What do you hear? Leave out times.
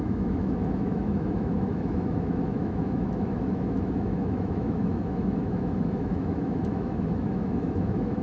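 Steady cabin noise of a jet airliner in cruise, heard inside the cabin: an even, low rumble of engines and rushing air with a steady low hum, unchanging throughout.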